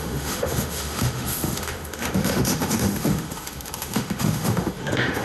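Cardboard shipping box being handled and pulled at while it is opened: irregular knocks, taps and rustles of cardboard, with several sharper knocks in the middle.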